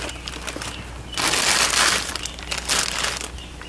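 Clear plastic parts bag crinkling as a gloved hand handles it and lifts it from a cardboard box, in a louder stretch from about one and a half seconds in and a shorter one near three seconds.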